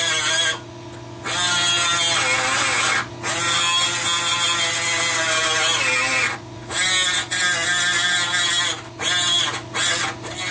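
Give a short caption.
Die grinder with a carbide burr grinding rusted steel of a car's frame rail.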